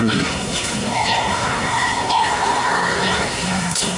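Birds calling in the background: two low drawn-out notes and several short, high falling chirps.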